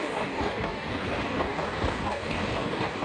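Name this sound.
train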